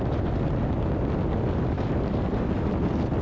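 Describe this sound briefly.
Steady, loud low rumbling noise with no distinct tones or rhythm.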